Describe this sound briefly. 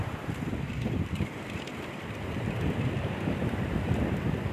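Wind buffeting the phone's microphone in gusts, over the steady wash of sea surf breaking on a sandy beach.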